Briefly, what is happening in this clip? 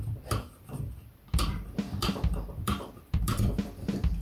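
Corkscrew being worked into the cork of a glass wine bottle and drawing it out: a run of irregular sharp clicks and scrapes.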